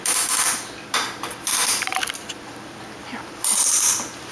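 Knob on a wooden toy play kitchen being turned, giving ratcheting clicks in four short spells. A short rising squeak near the end.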